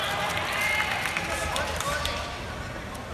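Indistinct voices talking over a low steady rumble.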